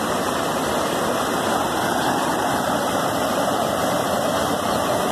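Steady rushing of a waterfall's stream pouring over rocks.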